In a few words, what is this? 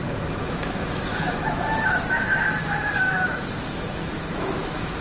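animal call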